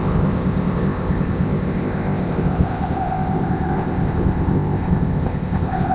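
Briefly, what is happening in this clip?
Go-kart engine heard from the driver's seat of a Sodi kart, its pitch rising and falling slowly as the kart accelerates out of corners and slows into them, over a steady low rumble.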